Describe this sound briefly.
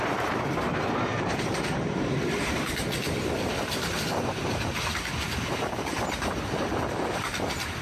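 A 15-inch gauge Romney, Hythe and Dymchurch Railway train running steadily, heard from a moving carriage. There is a continuous rumble of the carriage wheels on the track, with irregular clicks as they pass over rail joints.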